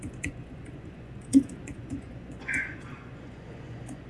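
Laptop keyboard typing: a few scattered, faint key clicks, the sharpest about one and a half seconds in, with a short noisier sound a little before three seconds in.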